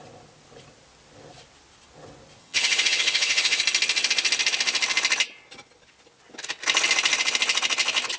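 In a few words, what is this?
power tool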